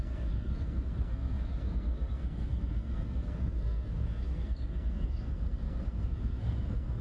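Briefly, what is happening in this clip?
Freight cars rolling steadily across a steel girder railroad bridge, a continuous low rumble of wheels on rail.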